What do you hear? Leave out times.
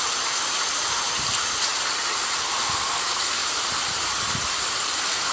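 Water trickling steadily over a stone fountain ledge, an even hiss.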